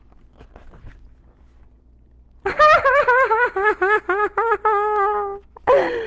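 A woman laughing in a run of rhythmic 'ha-ha' pulses, about four a second, lasting about three seconds. Right after it comes a short, breathy wailing cry that falls in pitch, like mock sobbing.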